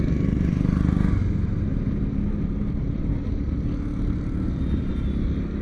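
Motorcycle engine running steadily while riding at road speed, with wind and tyre noise and surrounding traffic.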